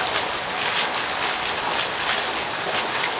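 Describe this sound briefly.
Vertical fountain jet falling back onto a pond's surface, a steady splashing hiss of water.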